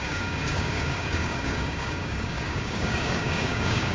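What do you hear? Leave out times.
Double-stack intermodal freight train's well cars rolling past close by: a steady heavy rumble of steel wheels on rail, with steady high wheel-squeal tones over it.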